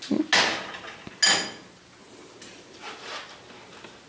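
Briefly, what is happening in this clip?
Metal teaspoon clinking and knocking against a ceramic mug while caramel is spooned into coffee: four sharp clinks.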